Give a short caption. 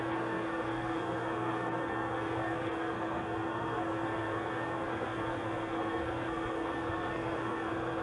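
Mallard ducks quacking.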